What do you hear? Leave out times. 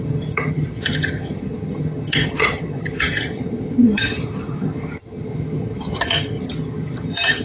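Metal spoon clinking and scraping against a ceramic plate while rice is eaten, in scattered sharp clicks.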